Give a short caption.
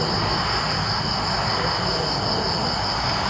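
Steady, high-pitched chirring of insects.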